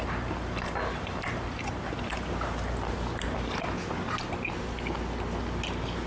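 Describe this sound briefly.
A man chewing raw beef close to the microphone, with many small wet mouth clicks.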